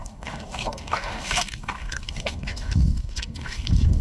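Water splashing and dripping beside a kayak as a hand lets a pickerel go and it swims off, with many small sharp splashes. Two dull thumps come about three and four seconds in.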